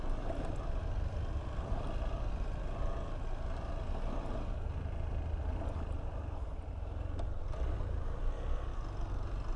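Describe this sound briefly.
Hero Xpulse 200T's single-cylinder engine running as the motorcycle rides over a broken, off-road stretch of road.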